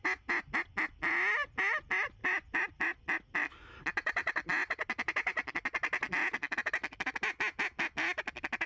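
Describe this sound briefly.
Hand-held duck call blown to imitate a hen mallard.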